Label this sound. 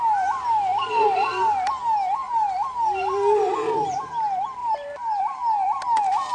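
siren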